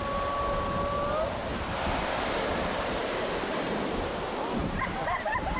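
Ocean surf washing steadily onto the beach, with wind on the microphone. A single held tone carries through the first second and a half, and brief high voices come near the end.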